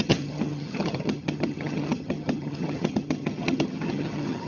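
Fireworks display, many shells bursting in quick succession: a dense run of sharp bangs and crackles over a low rumble.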